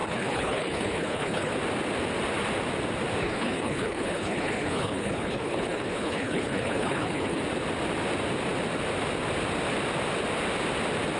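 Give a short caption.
Steady rush of wind on the microphone of a camera fixed to the wing of an Airborne XT Tundra microlight trike in flight, mixed with the constant drone of its engine and pusher propeller, unchanging throughout.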